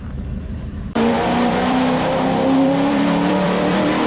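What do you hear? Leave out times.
Pontiac G8 GT's naturally aspirated V8 making a wide-open-throttle dyno pull.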